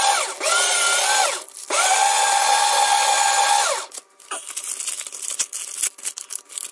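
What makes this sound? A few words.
paper shredder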